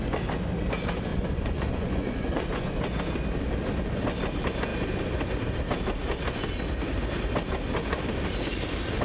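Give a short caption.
Freight train of tank cars and hoppers rolling steadily past at close range, the steel wheels clicking over rail joints in a continuous clickety-clack over a low rumble.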